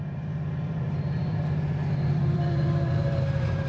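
Caltrain commuter train passing: a steady low rumble that swells to its loudest about three seconds in, with a few faint thin whining tones above it.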